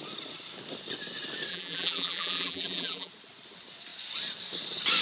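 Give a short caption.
An Axial XR10 RC rock crawler's two axle-mounted electric motors and gearboxes whining, rising and falling in pitch with the throttle, while the tyres and chassis knock and rattle over dirt and rocks.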